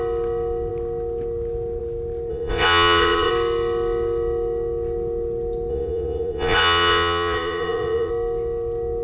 傅鐘, National Taiwan University - Bell
At the university, Bell
Zhoushan Rd, 傅鐘